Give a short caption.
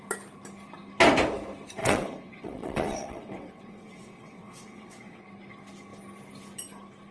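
Hot tea being poured through a small strainer into ceramic cups, with clinks and knocks of the strainer against the cups and the cups being set down on a tray.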